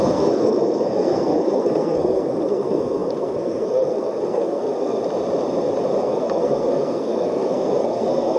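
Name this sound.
ocean waves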